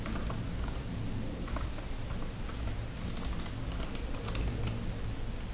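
Computer keyboard being typed on: irregular, scattered key clicks in short runs.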